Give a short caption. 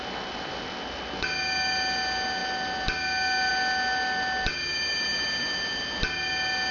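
Zaandam wall clock striking on its brass bell.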